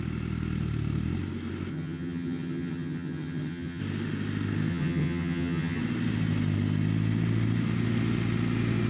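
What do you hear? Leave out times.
Massey Ferguson tractor's diesel engine running as it pulls a slurry tanker.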